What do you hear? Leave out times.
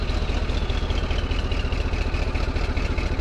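Caterpillar D11 bulldozer's turbocharged diesel running loud through temporary straight pipes, with no mufflers. The revs climb slowly with a rising turbo whistle.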